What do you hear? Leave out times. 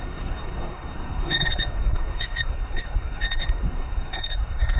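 Handheld metal-detecting pinpointer beeping as it is probed through a plug of soil.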